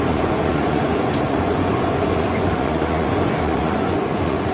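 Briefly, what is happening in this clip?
A large flock of 22-day-old broiler chickens cheeping over a loud, steady mechanical drone inside the broiler shed.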